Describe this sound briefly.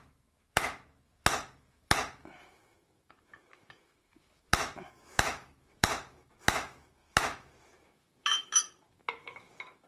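Hand hammer striking a slot punch driven into a hot wrought-iron hammer blank on the anvil, punching the eye: three runs of sharp, steady blows, the last run faster, with lighter metallic clinks and ringing between them.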